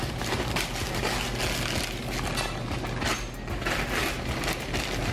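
Crinkling and rustling of paper and plastic food packaging close by, a dense run of small crackles, over a steady low electrical hum.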